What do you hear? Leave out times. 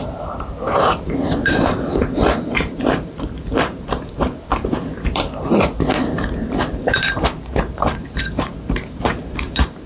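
Close-miked chewing and small wet mouth clicks of a person eating soft food: radish-greens soup lifted from a bowl with chopsticks.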